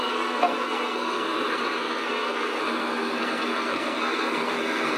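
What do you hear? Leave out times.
Yonanas frozen treat maker's electric motor running steadily as frozen berries are pushed down its chute with the plunger and shredded by the blade.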